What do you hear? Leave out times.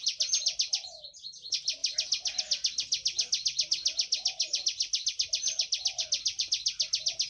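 Plain prinia (ciblek sawah) singing: a rapid, continuous, high-pitched run of repeated notes, broken by brief pauses a few times.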